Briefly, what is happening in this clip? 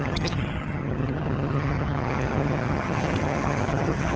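Whitewater rapid rushing and splashing right around a kayak, with spray and water buffeting the action camera's microphone.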